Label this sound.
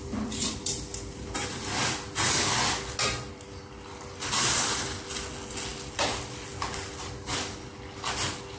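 tongs on wok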